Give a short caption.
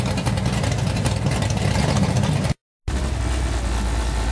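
Dodge Challenger engine running as the car pulls away slowly, loud with a deep low rumble. After a brief dropout at a cut, the engine runs on steadily as heard from inside the cabin while cruising.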